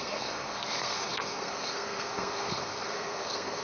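A handheld umbrella snapping open, a single sharp click about one and a half seconds in. Through it runs the thin, steady hum of a buzzing insect.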